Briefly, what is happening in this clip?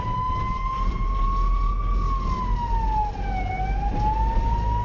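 Ambulance siren wailing.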